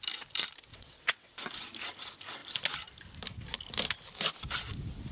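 Irregular clicks and metallic clinks of raw silver carp pieces being handled and dropped into a stainless steel bowl while the fish is cut on a boti blade, with a low rumble near the end.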